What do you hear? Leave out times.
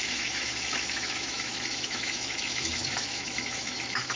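Chicken pieces frying in hot oil in a pan: a steady sizzle, with a couple of sharp clicks of a metal spatula against the pan.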